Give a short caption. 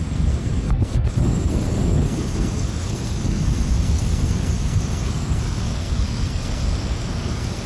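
Steady rain with rolling thunder.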